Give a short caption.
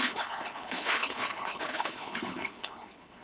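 Metal spoon clinking and scraping against a glass bowl in quick, irregular strikes while scooping up fried rice.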